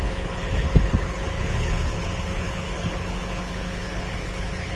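Wind buffeting a phone microphone outdoors with a low, uneven rumble, and a couple of sharp handling thumps about a second in.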